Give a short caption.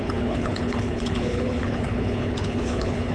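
Soft typing on a laptop keyboard: faint, irregular key clicks over a steady low hum of room noise.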